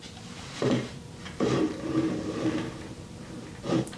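A Vredeborch Felica box camera handled on a wooden desk: a sharp knock about a second in, scraping and rubbing as it is shifted across the wood, and another knock near the end.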